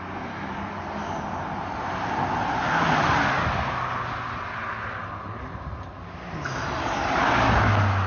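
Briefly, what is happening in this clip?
Tuned cars driving hard down the road.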